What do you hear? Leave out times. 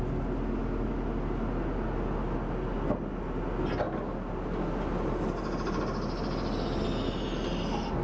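Diesel engine of a Niigata NR653 rotary snow blower running steadily.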